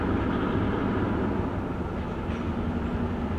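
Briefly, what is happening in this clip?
Train rolling away down the track.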